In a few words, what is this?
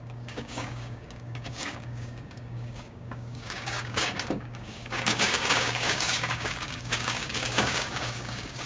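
paper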